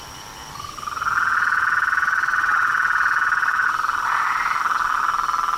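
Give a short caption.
Frogs calling in a dense, steady chorus at one pitch.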